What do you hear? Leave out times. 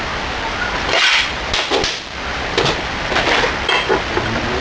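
Irregular clinks, taps and knocks of small metal screws and spacers and a screwdriver against a cast aluminium plate as it is screwed onto a light fitting, some with a short metallic ring.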